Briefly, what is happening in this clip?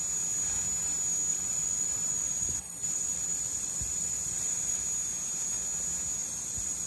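High-speed dental handpiece with a round bur whining steadily over a high hiss as it grinds out an amalgam filling.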